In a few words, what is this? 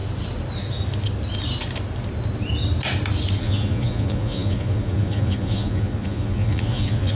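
clicks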